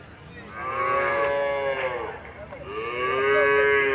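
Cattle mooing: two long moos one after the other, each rising and then falling in pitch, the second one louder.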